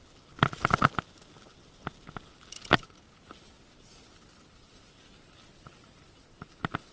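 A plus-tyre mountain bike ridden over snow: three short bursts of crackling and clicking, about a second in, about three seconds in and just before the end, with quiet riding noise between them.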